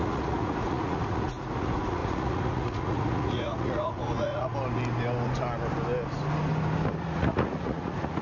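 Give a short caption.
Car cabin noise from a vehicle in slow highway traffic.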